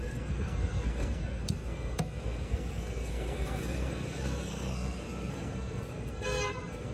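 Steady low rumble of street traffic, with two sharp knocks of a knife against the wooden chopping block as fish is cut, about one and a half seconds in, and a brief high-pitched tone near the end.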